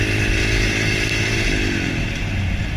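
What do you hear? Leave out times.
Pit bike engine pulling under throttle on a gravel road.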